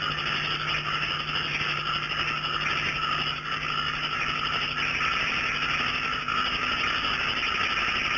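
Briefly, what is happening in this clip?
Night chorus of small frogs, banded bullfrogs and crickets calling all at once: a dense, unbroken trilling with a steady low drone beneath it.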